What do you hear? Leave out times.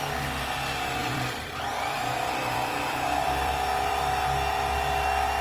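Electric fillet knife running as it cuts through a crappie, a continuous motor buzz whose pitch wavers with the load of the cut.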